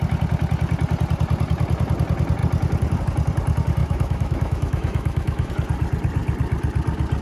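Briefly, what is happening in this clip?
John Deere M tractor's two-cylinder engine running steadily under way, with a rapid, even beat of exhaust pulses.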